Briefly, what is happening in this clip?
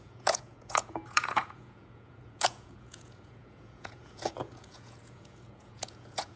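Glossy slime being squeezed and folded by hand against a stone countertop, giving sharp wet clicks and pops as trapped air pockets snap.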